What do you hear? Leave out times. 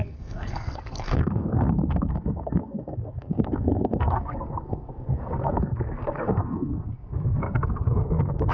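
Wind rumbling on the microphone aboard a boat on open water, with indistinct voices over it.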